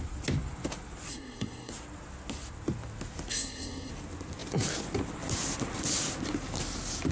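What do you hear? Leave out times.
Sporadic light clicks, taps and rustling from plastic door trim and its clips being handled and pressed on a Range Rover door.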